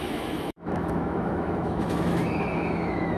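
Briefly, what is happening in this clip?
Shizuoka Railway electric train running, heard from inside the car.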